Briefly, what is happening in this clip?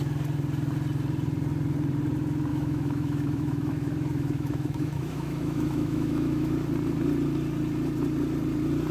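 Motorcycle engine running steadily under way, heard from on board the moving bike.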